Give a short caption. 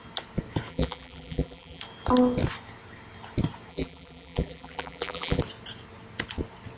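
Computer keyboard typing and mouse clicks, a scattered run of short clicks.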